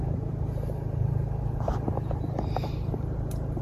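Low steady hum of the SEAT Leon Cupra's 2.0 TSI engine idling, heard from inside the cabin, with a few faint clicks about halfway through.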